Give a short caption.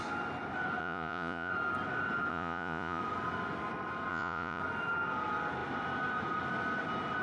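Straddle carriers moving containers.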